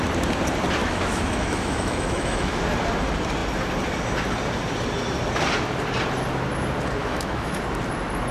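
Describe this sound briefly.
Steady road traffic noise of cars and trucks running and passing, with a low rumble and a few short hisses.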